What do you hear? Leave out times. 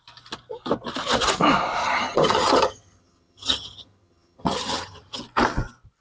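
Packaging handled while unboxing a portable fridge: the foam packing insert is pulled from the cardboard box and the plastic bag around the fridge crinkles. It comes as several short bursts of rustling and crunching.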